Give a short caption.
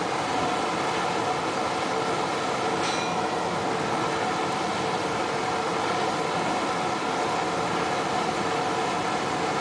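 Diesel-fired melting furnace running at full fire.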